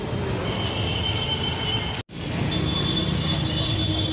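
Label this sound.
street traffic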